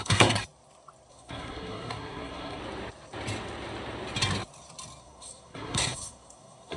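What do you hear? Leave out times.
Dishes, pots and utensils clattering during kitchen handling, with about four sharp, louder knocks over a hiss that cuts in and out.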